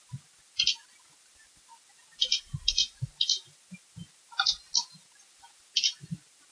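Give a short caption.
Computer mouse clicking faintly and irregularly, single clicks and quick double clicks, as CAD sketch geometry is placed. A couple of dull knocks.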